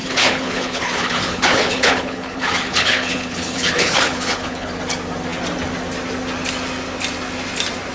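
Heavy machinery engine running steadily under irregular metallic clanks and knocks, the sound of track-restoration work on derailed goods wagons and rails.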